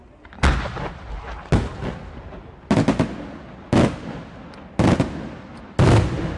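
Aerial firework shells bursting in the sky: a run of loud, sharp booms about a second apart, a few of them doubled, each followed by a fading echo.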